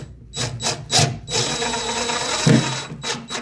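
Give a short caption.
Cordless DeWalt impact driver driving a wood screw into OSB board: a few short trigger bursts to start the screw.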